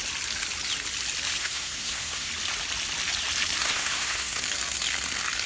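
Water gushing steadily from a garden hose, splashing through the leaves of a shrub and onto the wet soil of a flower bed.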